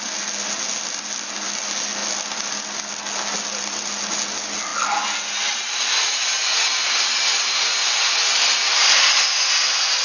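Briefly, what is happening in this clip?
Arc welding on a steel 55-gallon drum: a steady crackle and sizzle over a low hum.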